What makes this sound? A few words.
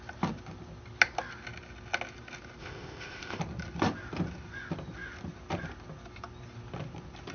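hand tools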